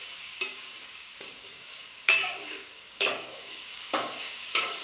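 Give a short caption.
Steel spoon stirring chicken pieces in a stainless steel bowl.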